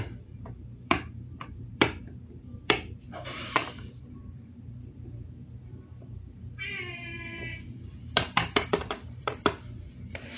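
Hard plastic toy figures tapped and set down on a tabletop: a string of sharp clicks, then a quick cluster of clicks late on. About halfway through, a cat meows once, a call of about a second, and there are two short hissing noises, one near the start and one at the end.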